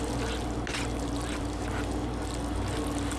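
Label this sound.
packet crinkle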